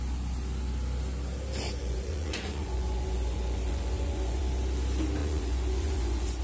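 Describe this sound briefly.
Hitachi hydraulic excavator's diesel engine running steadily as the machine digs and slews, with a few sharp clanks from the working arm and tracks.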